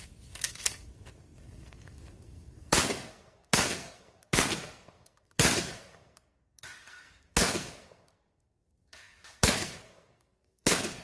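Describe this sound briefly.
Benelli M2 SP semi-automatic shotgun firing a rapid string of about eight loud shots, each with a short echoing tail, plus two fainter reports among them.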